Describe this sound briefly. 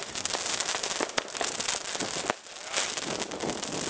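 Consumer fireworks going off: a ground-fired battery sending up comets and bursts, with sharp bangs in quick, irregular succession.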